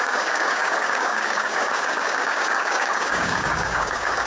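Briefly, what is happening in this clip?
Hushed crowd, a brief high whistle blast.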